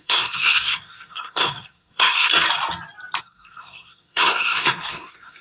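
A spoon scraping and knocking against a steel bowl while stirring raw chicken in a wet yogurt-and-spice marinade, in five separate strokes that each fade quickly.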